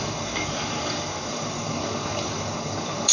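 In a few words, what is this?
spoon and plate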